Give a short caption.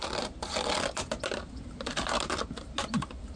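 Goffin's cockatoo pushing a small plastic plant pot about on stone paving with its beak: irregular clicks, knocks and scrapes of plastic on stone.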